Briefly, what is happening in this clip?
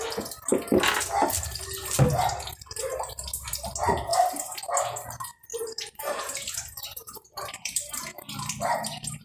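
Water dripping and trickling, heard as irregular light drips and taps.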